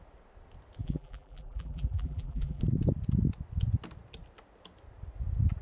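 Rapid run of sharp clicks, several a second, over low irregular rumbling, from a man working by hand at a cut log beside a snowmobile sled.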